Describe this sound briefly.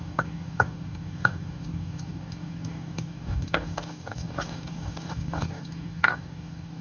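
Ginger being ground into paste.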